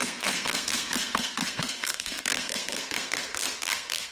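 Black adhesive vinyl film being peeled off a boat hull and bunched in the hand, crackling in quick sharp clicks, about six a second.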